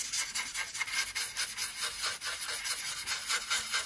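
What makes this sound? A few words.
marker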